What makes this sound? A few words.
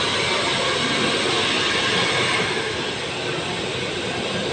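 hair dryer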